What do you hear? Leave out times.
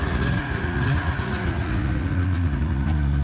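Ski-Doo snowmobile's Rotax 700 two-stroke twin engine revving.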